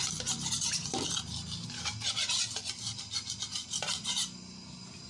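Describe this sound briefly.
Metal ladle stirring chicken korma gravy in a metal cooking pot.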